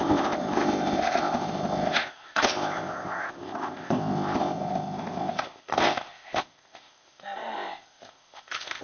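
Skateboard wheels rolling over asphalt, broken twice by sharp clacks of the board striking the ground, about two seconds in and again about five and a half seconds in. The rolling picks up again near the end.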